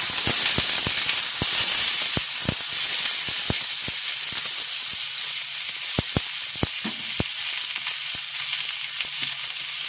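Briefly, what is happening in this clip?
Ridge gourd, potato and green chillies sizzling in hot oil in a kadai, with a steady hiss.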